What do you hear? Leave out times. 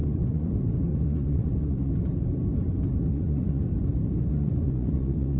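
Steady, unchanging low rumble of an airliner's engines and airflow, heard inside the cabin.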